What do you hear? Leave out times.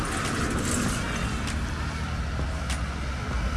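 Street traffic: a motor vehicle drawing near.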